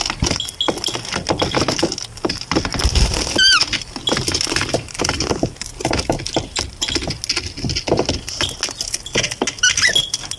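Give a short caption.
Budgerigars pecking and husking seed on a board cage floor: many small, irregular clicks and taps, with a few short chirps now and then.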